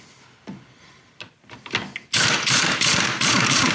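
A ratchet wrench on a long socket extension backs out an engine mounting bolt. A few single clicks come first, then about two seconds in a fast, loud, continuous ratcheting rattle sets in.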